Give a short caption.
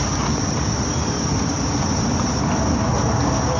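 Steady high-pitched chorus of crickets.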